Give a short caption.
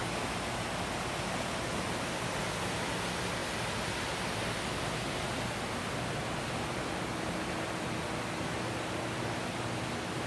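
Steady rushing hiss of flowing hot spring water, even and unbroken throughout.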